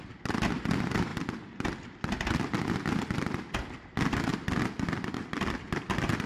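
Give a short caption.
Closing fireworks display.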